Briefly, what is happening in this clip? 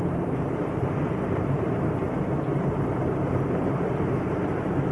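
Steady car noise heard from inside the cabin: the engine and the tyres running on a hail-covered road.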